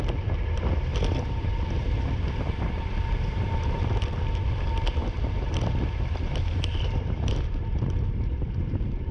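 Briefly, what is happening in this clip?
A moving vehicle's steady engine drone with heavy wind rumble on the microphone and a constant whine on top, with a few scattered clicks.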